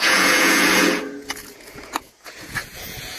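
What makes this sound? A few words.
cordless drill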